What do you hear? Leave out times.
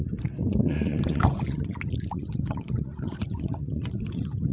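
Wind rumbling on the microphone aboard a small outrigger boat at sea, with water lapping and small clicks and knocks from the boat and hands.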